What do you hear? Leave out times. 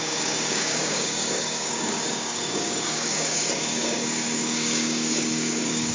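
Pressure washer running steadily: motor hum with the hiss of the water jet spraying the car's bodywork.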